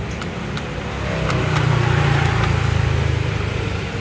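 A few sharp clicks of the payphone's metal keypad buttons being pressed. From about a second in, a passing vehicle's low rumble swells and then fades.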